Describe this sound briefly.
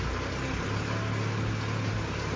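Tractor diesel engine running steadily while driving a rear-mounted post-hole auger that bores the pit for a copper-plate earthing.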